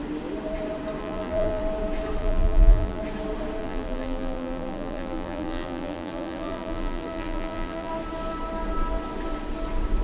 Ramallah, Palestine - friday afternoon outside 2
recorded on zoom H2